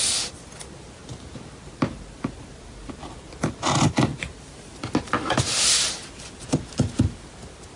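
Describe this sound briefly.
Patterned paper and card being handled and slid across a tabletop.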